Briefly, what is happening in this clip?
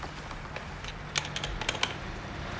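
Handling noise from a plastic toy skid steer and its cardboard box: a scattering of sharp light clicks and taps.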